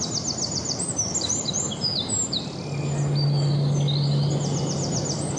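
A small songbird singing: two phrases of quick, high chirps and trills, the first right at the start and the second about four seconds in. A faint low hum sounds for about a second in between.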